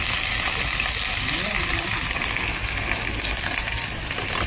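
Food sizzling as it fries in a hot pan: a steady hiss with scattered small crackling pops.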